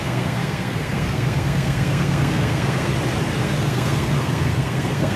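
Steady city street traffic noise, a constant low hum of passing vehicles.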